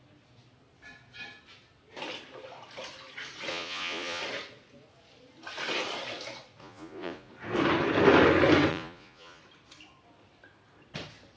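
A floor-wiping cloth being rinsed and squeezed out in a bucket of water: three bursts of sloshing and splashing, the last and loudest a little past the middle, then a few light drips and handling noises.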